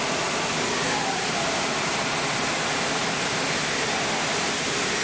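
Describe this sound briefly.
CNC multi-tasking lathe running.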